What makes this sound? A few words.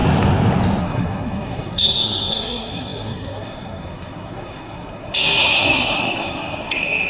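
basketball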